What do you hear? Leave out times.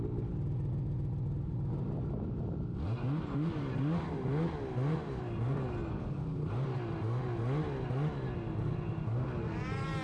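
Snowmobile engine under way, its pitch rising and falling again and again as the throttle is worked.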